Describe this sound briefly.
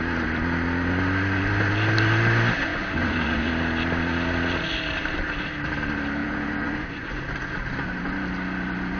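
Vehicle engine pulling under load.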